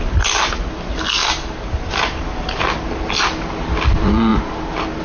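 A tortilla chip topped with chunky salsa being chewed with the mouth close by: a crisp crunch about every second, six or seven in all.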